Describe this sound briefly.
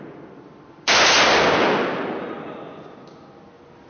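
AR-style carbine fired in an indoor range.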